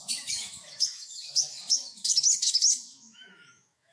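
Olive-backed sunbird calling: sharp, high-pitched chirps, a few single ones, then a quick run of loud chirps about two seconds in that lasts about a second.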